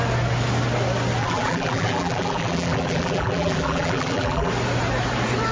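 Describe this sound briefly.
Indistinct chatter of a crowd of people, with voices coming and going, over a steady low hum.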